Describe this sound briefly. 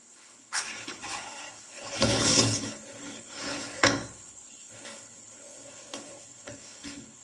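Old Handy Junior button press being handled on a wooden workbench: scattered knocks, clunks and scrapes of metal and wood, with three louder clatters spread through. A faint steady high hiss lies underneath.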